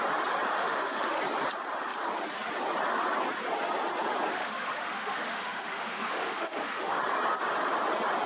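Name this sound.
traffic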